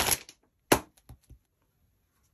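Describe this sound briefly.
Unboxing an iPad Air 4: paper wrap tearing and crinkling, and sharp taps and clicks as the box and a folio case are handled. The sounds come in short bursts separated by brief silences.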